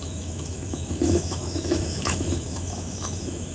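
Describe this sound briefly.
Close-up chewing and biting of a hand-eaten meal of rice and curried chicken gizzards: irregular wet clicks and crunches, some sharp. Crickets chirp steadily behind.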